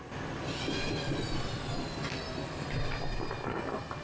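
A steady, high mechanical whine, then a loud deep rumble about three seconds in, as a mud-stuck Toyota FJ Cruiser is recovered on a line.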